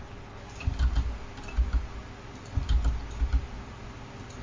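Clicks and soft knocks of a computer keyboard and mouse, coming in small clusters roughly once a second.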